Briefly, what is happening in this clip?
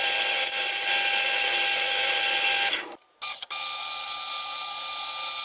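Hafco AL250G metal lathe running steadily with a faint whine while turning the taper on a 1045 steel cone.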